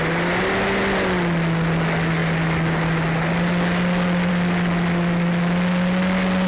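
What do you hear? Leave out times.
Small electric RC biplane's motor and propeller humming steadily in flight, heard from a camera on the airframe, with wind rushing over it. The pitch steps up and down a few times as the throttle changes.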